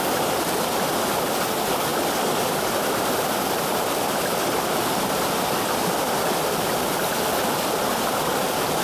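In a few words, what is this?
stream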